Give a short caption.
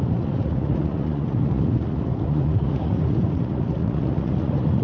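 Car driving on a wet motorway, heard from inside the cabin: steady tyre and road noise on the wet surface.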